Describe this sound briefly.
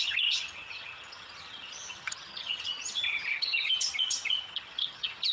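Common nightingale singing: a string of varied phrases of clear whistles, sharp clicks and fast runs of repeated notes, with short pauses between them.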